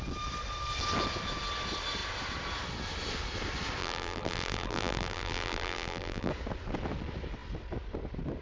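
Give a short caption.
Jet airliner's engines.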